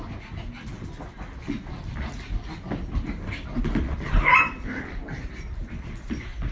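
Small dogs, pugs among them, playing rough: short scuffles and dog noises throughout, with one sharp high-pitched yip about four seconds in.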